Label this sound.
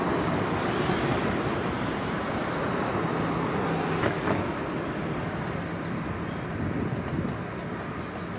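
road traffic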